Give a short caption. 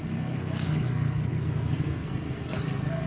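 Packing tape on a cardboard box being slit and pulled loose.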